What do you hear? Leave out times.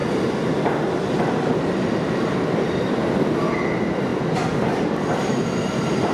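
R68 subway train pulling out of the station.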